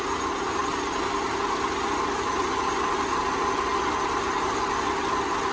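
Subaru EJ25 2.5-litre non-turbo flat-four engine idling steadily, fully warmed up, the state in which its piston slap usually quietens.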